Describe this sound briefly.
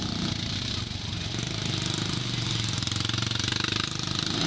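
Honda Pioneer 500 side-by-side's single-cylinder engine running as it drives along a dirt trail, heard from the driver's seat, the throttle rising and easing with a few brief dips in level.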